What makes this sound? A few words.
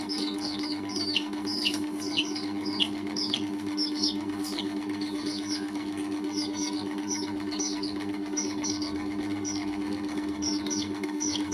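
chick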